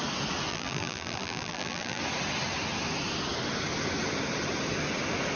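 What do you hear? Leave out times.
Steady rush of fast-flowing stream water.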